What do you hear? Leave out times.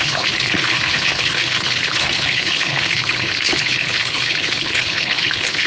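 Battered chicken drumsticks deep-frying in hot oil in a wok.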